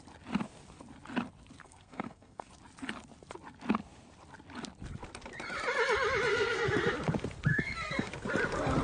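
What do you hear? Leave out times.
Horses.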